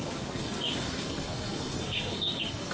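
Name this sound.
water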